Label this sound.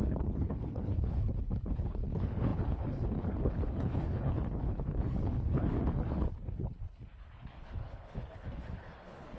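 wind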